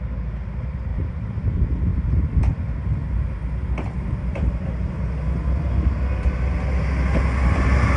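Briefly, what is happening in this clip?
Diesel railcar running past with a steady low engine rumble and the hiss of wheels on rail.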